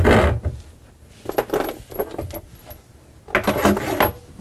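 Corrugated plastic dishwasher drain hose and braided steel water supply line being pulled through a hole in the cabinet wall: light scraping and small metallic clinks, in two short bursts, about one and a half seconds in and near the end.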